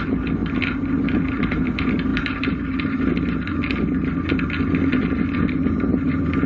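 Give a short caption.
Light single-engine plane's piston engine running steadily, heard from inside the cockpit, with many small rattles and clicks.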